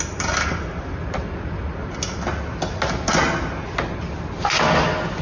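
Scattered small clicks and taps of screws and the drill bit being handled against a black metal door frame while screws are set, with one louder knock about four and a half seconds in.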